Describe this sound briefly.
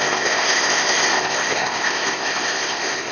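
Electric countertop blender running at full speed, grinding mango, yogurt and ice into lassi.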